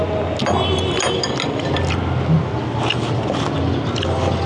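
Tableware clinking during a hotpot meal: two sharp, ringing clinks about a second in, then a few lighter taps, over a steady low hum.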